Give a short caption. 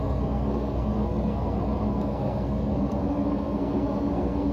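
Heuliez GX127 city bus's diesel engine running with road and tyre noise while the bus cruises at steady speed: a constant engine drone with a few faint clicks.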